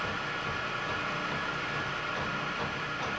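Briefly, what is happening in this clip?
Vertical milling machine running steadily while taking a light cleanup pass, a loud even machine noise with a constant high tone.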